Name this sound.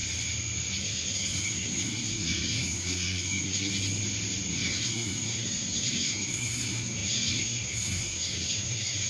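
insect chorus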